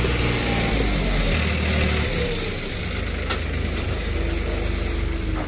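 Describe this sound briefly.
New Holland 3630 tractor's three-cylinder diesel engine running steadily as it pulls two trailers heavily loaded with sugar cane.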